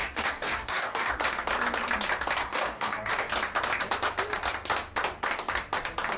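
A few people clapping their hands together, many quick overlapping claps.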